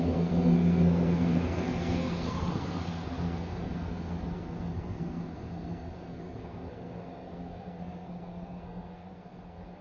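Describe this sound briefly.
Chiltern Railways diesel multiple unit pulling away, its underfloor diesel engines running with a steady low engine note and rolling wheel noise.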